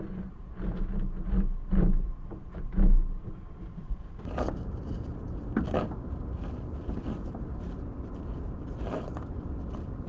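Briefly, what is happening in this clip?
Anchor rode being worked at a manual bow windlass, with scattered knocks and scrapes of rope and hardware.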